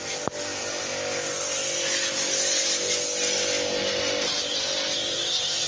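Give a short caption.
Portable electric jet-wash pump for AC servicing running with a steady motor hum, its water jet hissing as it sprays the air conditioner's coil.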